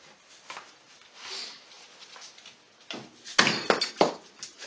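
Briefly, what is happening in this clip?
Scattered metal clinks and knocks from hand tools and nuts on an ATV's rear wheel hub as it is taken apart.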